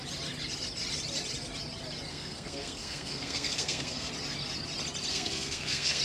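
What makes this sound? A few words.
bird flock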